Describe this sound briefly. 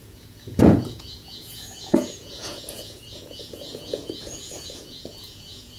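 A few sharp knocks of a spoon against a bowl of glue and water, with light scraping between.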